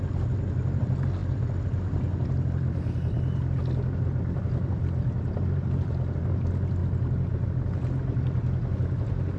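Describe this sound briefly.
Small boat's motor running steadily while cruising, a constant low drone with no change in speed.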